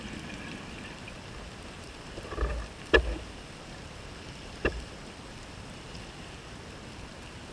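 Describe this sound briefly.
Underwater sound picked up by a diving camera.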